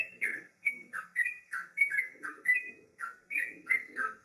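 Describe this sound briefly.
Sooty-headed bulbul (trucukan) singing vigorously.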